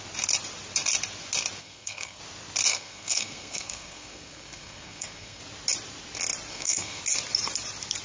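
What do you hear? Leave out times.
Hobby knife scraping the chrome plating off a small plastic model part in short, quick strokes.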